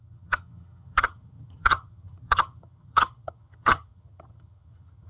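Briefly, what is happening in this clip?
Fingers squishing and folding a thick slime studded with coloured beads, giving a dense, irregular run of crunchy crackling.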